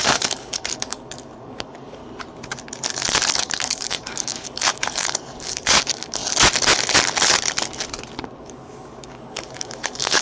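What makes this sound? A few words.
card pack wrapper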